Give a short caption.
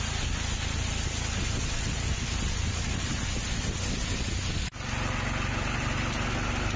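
Small motor vehicle's engine running steadily while its wheels throw up spray driving through shallow floodwater over a road.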